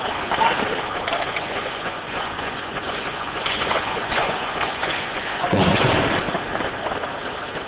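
Ice hockey play in an indoor rink: a steady wash of hall noise with skates on the ice and several sharp clacks of sticks and puck, the loudest a heavy thud about five and a half seconds in.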